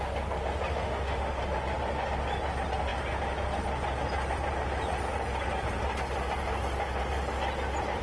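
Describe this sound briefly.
Shantui crawler bulldozer's diesel engine running under load as it pushes sand, with the clatter of its steel tracks.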